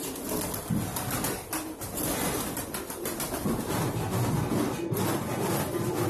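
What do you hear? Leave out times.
Andijan pigeons cooing continuously, several birds overlapping, with many short taps and clicks mixed in.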